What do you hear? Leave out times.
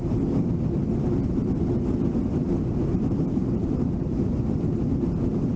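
Waterfall and whitewater rushing steadily: a loud, even low rumble of falling water.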